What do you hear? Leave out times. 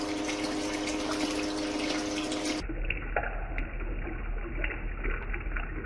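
Water running through a small cleanup sluice, fed by a pump that hums steadily.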